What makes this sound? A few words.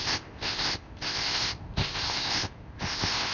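spray can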